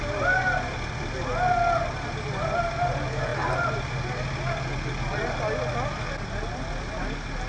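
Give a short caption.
Fire engine engines idling as a steady low hum throughout, under indistinct voices of people talking.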